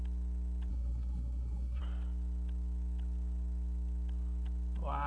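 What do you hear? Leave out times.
Loud, steady mains hum picked up by the recording.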